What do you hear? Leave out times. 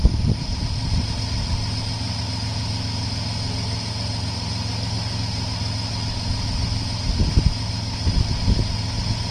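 2004 Dodge Caravan's 3.8-litre V6 idling steadily on an engine test, with a steady high hiss over the low engine note; the engine is judged to sound good.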